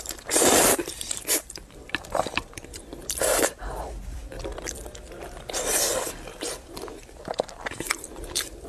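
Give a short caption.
A person eating saucy noodles with chopsticks.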